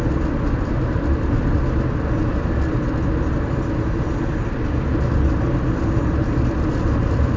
Louisville, CO, USA - Silence of a Prius
4 February, 09:21